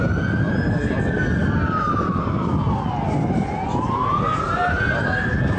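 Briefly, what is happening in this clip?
An emergency vehicle siren wailing: one long tone slowly rising and falling, with three long swells, over a low background rumble.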